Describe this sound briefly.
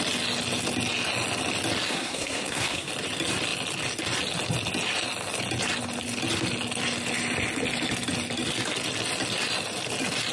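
Ground chicken in a thin sauce bubbling at a boil in a cast iron skillet as a cornstarch slurry thickens it, with a plastic spatula stirring and scraping through it; faint crackling and small clicks.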